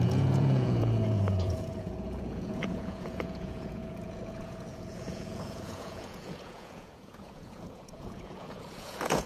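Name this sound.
boat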